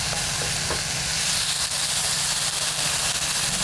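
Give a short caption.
Food frying in oil in a hot pan.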